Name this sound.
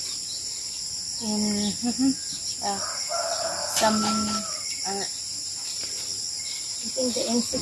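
rooster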